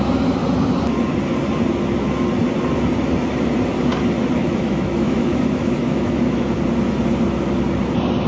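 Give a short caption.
JCB backhoe loader's diesel engine running steadily while the machine works.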